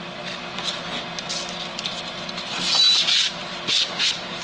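Rubbing and scraping as a machete and its nylon sheath are handled on a table: light rustles, then two louder scrapes about three and four seconds in.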